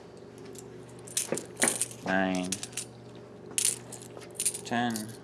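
Quarters clinking as they are passed one at a time from one hand into a palmful of coins, a scatter of sharp metallic clicks. A short voice sound comes twice, about two and four and a half seconds in, in with the counting.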